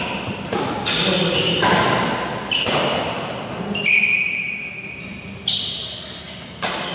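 Badminton rackets striking the shuttlecock in a doubles rally: about nine sharp smacks, spaced irregularly, each ringing out in the echoing hall.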